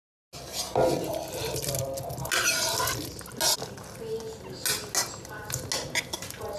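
Stirring in an enameled cast-iron Dutch oven of chicken and dumplings, with a series of sharp clinks and knocks of utensil and bowl against the pot as carrots and shredded chicken are added. It starts about half a second in.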